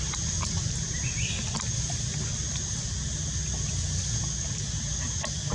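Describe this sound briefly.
Outdoor forest ambience: a steady high insect drone with a few faint short bird calls, and three sharp clicks spread through it.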